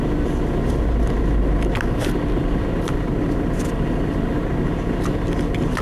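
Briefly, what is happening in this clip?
Mercedes-Benz Citaro G C2 articulated bus engine idling steadily, with a few sharp clicks now and then.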